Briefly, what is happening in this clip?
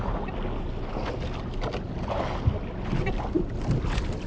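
Wind buffeting the microphone and sea water sloshing against a small fishing boat's hull.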